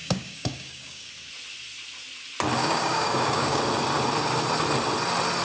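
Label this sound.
blender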